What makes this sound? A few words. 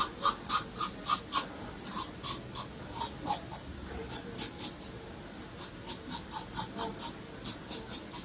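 safety razor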